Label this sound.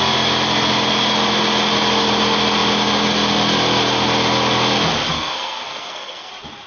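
jigsaw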